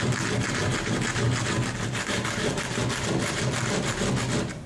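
Soldering iron tip rubbed back and forth on sandpaper in quick, even rasping strokes, scouring the black oxide coating off the tip so solder will stick again. The rubbing stops suddenly near the end.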